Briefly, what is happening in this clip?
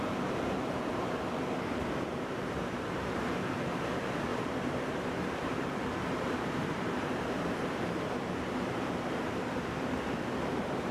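Montreal Metro MR-73 rubber-tyred train running through the tunnel, heard from inside the car: a loud, steady rumble and rush with a faint low hum.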